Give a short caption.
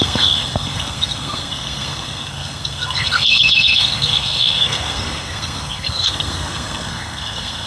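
Red-winged blackbird singing.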